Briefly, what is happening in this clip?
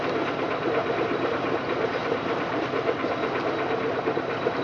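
Small motor boat's engine running with a steady, unchanging drone, heard from on board.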